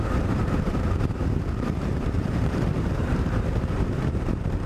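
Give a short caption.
Off-road motorcycle engine running steadily under way, its pitch wavering slightly with the throttle, over a heavy low rumble of wind and road noise.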